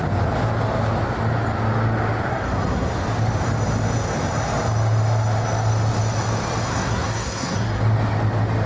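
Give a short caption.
Freight train of double-stack container well cars rolling past: a steady rumble and clatter of steel wheels on the rails.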